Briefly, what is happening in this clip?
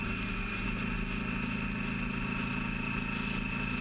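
Vehicle engine running steadily at freeway cruising speed, with road noise. Its note shifts slightly a few times.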